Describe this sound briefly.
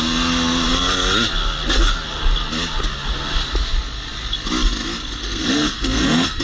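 Yamaha YZ250X 250cc two-stroke single-cylinder dirt bike engine under way, its pitch climbing and dropping back again and again as the rider accelerates and shifts, with a steady wind rumble on the microphone.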